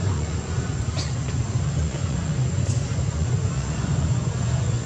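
A steady low rumble with a faint thin high whine over it, and two brief faint high chirps, about one second and three seconds in.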